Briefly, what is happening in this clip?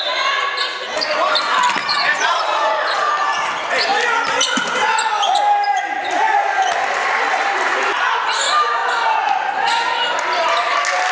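Basketball game sounds echoing in a gym: the ball dribbling on the hardwood floor under overlapping shouts from players and the bench.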